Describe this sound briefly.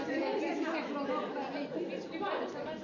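Chatter of many overlapping voices, a group of children talking at once, with no single voice standing out.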